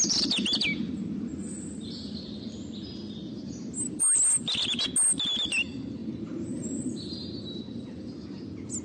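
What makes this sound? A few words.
robin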